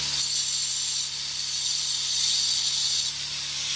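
Angle grinder cutting through a lock on a boat trailer's hitch coupler: a steady motor hum under a loud grinding hiss, the grinding changing about a second in and again near the end.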